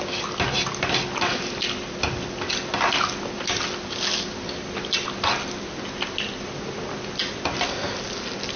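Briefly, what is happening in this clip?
Close-miked eating sounds: wet chewing and lip smacks, with fingers squishing rice and fish curry together on a steel plate. The sounds come as many short, irregular clicks over a faint steady hum.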